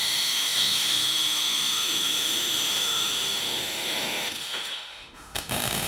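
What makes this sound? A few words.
angle grinder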